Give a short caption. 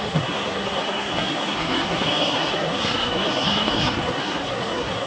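Twin-engine widebody jet airliner on final approach, its engines giving a steady rumble that grows as it nears, with a faint high whine in the later part.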